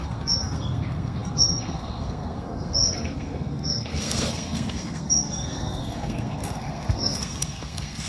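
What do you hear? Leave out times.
Cats eating from a bowl, with soft clicks of chewing and of the bowl.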